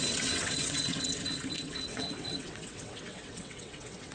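Hot cooking water poured from a stainless steel saucepan through a mesh sieve into a stainless steel sink, splashing as the boiled watermelon rind is drained. The splashing is strongest in the first second and a half and tapers off by about three seconds in.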